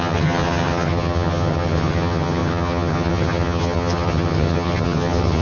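Shallow water running over river stones: a steady rushing hiss, with a few low bumps near the start.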